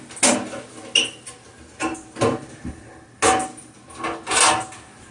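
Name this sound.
metal housing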